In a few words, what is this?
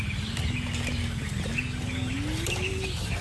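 call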